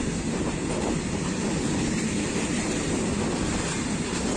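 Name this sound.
freight train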